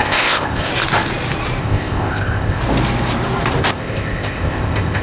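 Metal tongs and paper cups clicking and knocking as a hotteok is dropped into a cup and set down on a wooden counter, the sharpest knock a little before four seconds in, over a steady low hum and street background noise.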